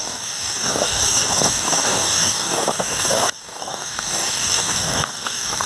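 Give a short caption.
The Lego Technic RC snowmobile's two buggy motors driving its tracks through snow, running in spells that stop and start again several times, with snow crunching under the tracks.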